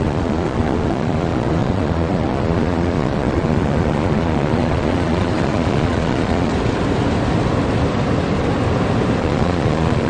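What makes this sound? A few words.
stream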